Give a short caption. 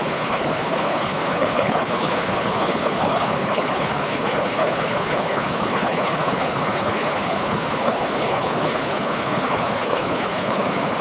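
Flowing river water rushing steadily, an even, unbroken hiss with no splashes or changes.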